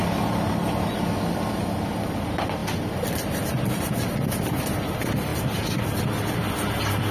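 Stone pestle knocking and grinding against a stone mortar (Indonesian cobek and ulekan) as coarse rujak sauce ingredients are crushed by hand: irregular knocks, one to two a second, starting about two and a half seconds in, over a steady low background hum.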